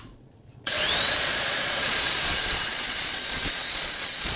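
Handheld circular saw switched on, its whine rising briefly as the blade spins up, then running loud and steady as it cuts into a coconut's hard shell, stopping near the end. A sharp click comes just before it starts.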